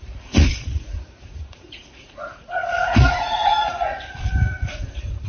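A rooster crowing once, one long call of about two seconds starting near the middle. A sharp knock comes about half a second in, and another during the crow.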